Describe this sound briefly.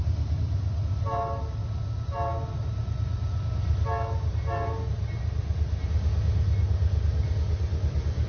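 Norfolk Southern diesel-electric freight locomotives drawing near with a steady low engine drone that grows louder.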